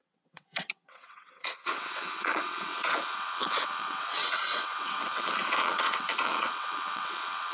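Room tone of a small recording room: a steady faint electrical hum with a few scattered clicks and knocks, the longest about four seconds in.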